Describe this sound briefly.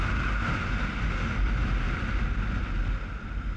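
Wind buffeting the helmet-mounted microphone over the Honda NX4 Falcon's single-cylinder engine as the motorcycle is ridden along a street.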